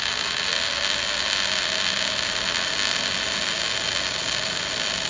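Wire-feed welding arc running as a steady, loud crackling hiss throughout, then cutting off suddenly at the end as the weld finishes.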